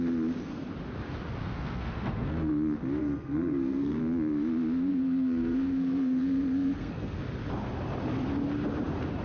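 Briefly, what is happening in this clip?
Dirt bike engine being ridden hard.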